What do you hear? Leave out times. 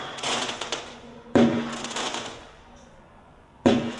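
Black Cat 'God Bless 'Merica' 20-shot consumer fireworks cake firing.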